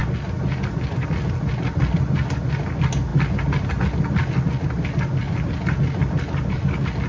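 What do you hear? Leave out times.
Kenmore 80 Series top-loading washing machine agitating a small load in its wash water on the heavy duty cycle. Its drive gives a steady, continuous mechanical hum.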